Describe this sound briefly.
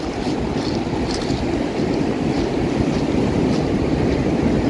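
Ocean surf washing onto a sandy beach, a steady rush that swells and ebbs slowly.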